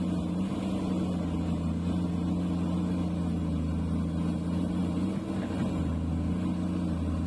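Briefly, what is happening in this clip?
XCMG XE470D crawler excavator's diesel engine running steadily close by, a constant low hum.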